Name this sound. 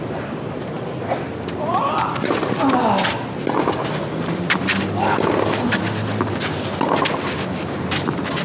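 tennis rally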